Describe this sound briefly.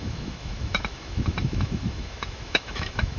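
Light, irregular clinks and taps of camp cookware and utensils being handled, about a dozen small metallic knocks with a short ring, over a low rumble of wind on the microphone.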